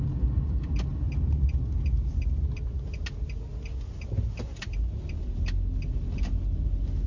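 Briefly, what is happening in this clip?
Car driving slowly, heard from inside the cabin: a steady low rumble of engine and road noise, with scattered light clicks.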